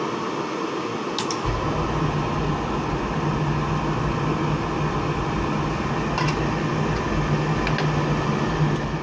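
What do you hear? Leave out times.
Riello oil burner running with a steady mechanical whir.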